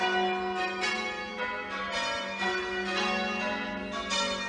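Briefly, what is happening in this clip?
Change ringing on a ring of six church bells, back three by Mears and Stainbank and front three by John Rudhall, tenor 13 cwt in F#, heard from outside the tower: an unbroken, even stream of bell strokes.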